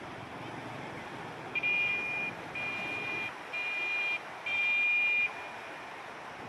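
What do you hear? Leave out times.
Canal water rushing steadily through the bridge piers.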